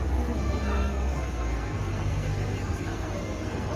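Busy shop and street ambience: a steady low rumble with indistinct voices in the background.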